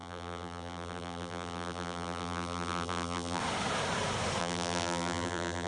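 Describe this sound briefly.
Truck driving through deep floodwater on a road, its tyres throwing up spray.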